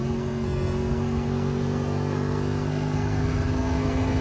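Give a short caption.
Car engine at full throttle in a racing pull.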